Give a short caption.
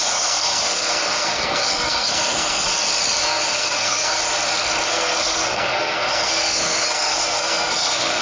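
Wooden charpai leg spinning on a wood lathe while a hand presses abrasive against it, a steady dense rubbing as the turned leg is sanded smooth, over the lathe motor's steady hum.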